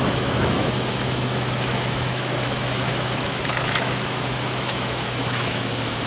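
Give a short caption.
Steady rushing of wind on the microphone with the wash of the sea.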